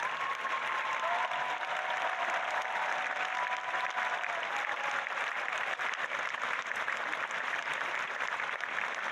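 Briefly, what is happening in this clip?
Large audience applauding steadily throughout, with a few brief voices heard over the clapping.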